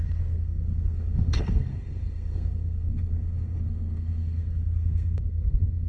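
Steady low rumble of a tow truck's engine running, with a brief sharper sound about one and a half seconds in.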